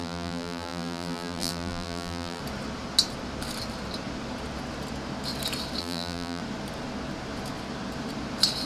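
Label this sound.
kitchen utensils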